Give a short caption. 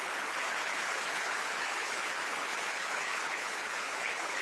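Concert hall audience applauding: a brief hush, a few single claps.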